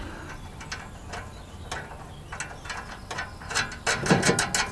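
Ratchet spanner clicking as a nut on the flail mower is worked: scattered single clicks at first, then a quick, even run of clicks about three and a half seconds in. Near the end comes a short, louder rustling burst.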